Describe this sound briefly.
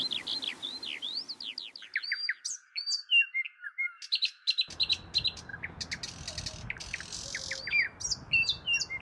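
Small birds chirping and twittering.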